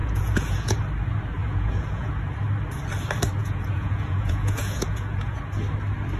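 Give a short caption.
Football trading cards being handled and flicked through one at a time.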